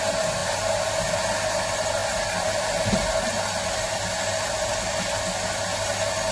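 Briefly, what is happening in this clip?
Steady whirring noise with a low hum, like a small fan motor running, at an even level.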